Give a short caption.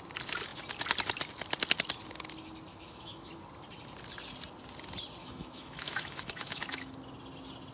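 Eurasian blackbird bathing in a shallow bird bath.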